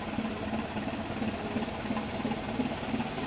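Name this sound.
engine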